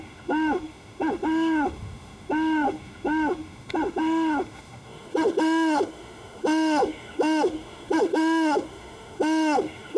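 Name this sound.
owl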